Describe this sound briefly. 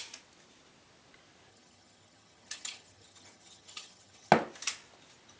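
Small hard clicks and ticks from the parts of an Action Army Striker airsoft sniper rifle's cylinder being handled and screwed together by hand.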